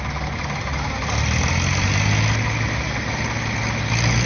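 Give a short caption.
Sonalika tractor's diesel engine running steadily while driving the hydraulics that tip the loaded trailer to dump soil.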